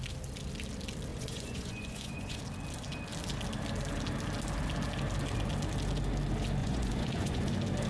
Er besteht aus zwei Hälften eines Findlings. Aus der oberen Hälfte tropft Wasser auf die untere. Dies soll an den mittelalterlichen Bergbau in der Region erinnern. Zusätzlich ein paar Busse, die am Platz vorbeifahren, eine Autotür, Vögel./
It consists of two halves of a boulder. Water dripping from the upper half to the lower. This is reminiscent of the medieval mining in the region. In addition, a few buses that past the square, a car door, birds.